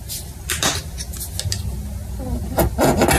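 Paintbrush rubbing and scraping as it loads paint, with a sharp scrape about half a second in and a louder run of short scrapes and taps from about two and a half seconds in.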